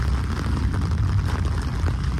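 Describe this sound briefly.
Wind buffeting the microphone, an uneven low rumble, over a steady hiss.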